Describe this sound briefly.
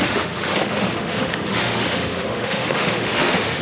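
Small outboard motor running steadily, pushing an aluminium dinghy along, with wind buffeting the microphone and water rushing past the hull.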